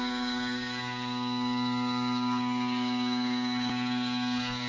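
CNC router spindle running with a small carbide insert end mill cutting a slot in steel: a steady whine made of many tones, with one brief tick about four seconds in.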